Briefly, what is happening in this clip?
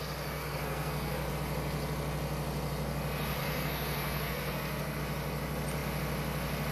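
Bandit SG-40 tracked stump grinder's engine running steadily at speed.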